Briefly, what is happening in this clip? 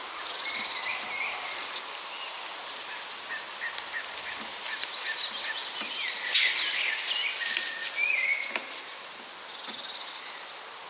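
Songbirds singing.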